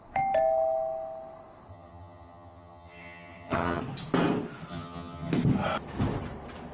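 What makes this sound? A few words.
doorbell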